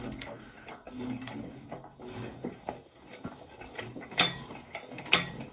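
Hydraulic engine hoist being pumped to lift an engine on a chain: faint creaks and clicks, with two sharper metallic clicks about a second apart near the end.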